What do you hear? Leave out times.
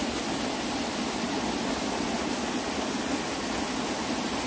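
Small mountain stream running over rocks: a steady rushing of water.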